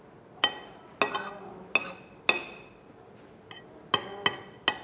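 Metal spoon and fork clinking against a dish while food is scooped up: about eight sharp, ringing clinks in two groups, with a lull of about a second past the middle.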